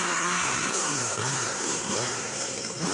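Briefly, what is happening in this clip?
Small chainsaw idling steadily and revving up several times, the pitch rising and falling back, as it cuts branches from an olive tree.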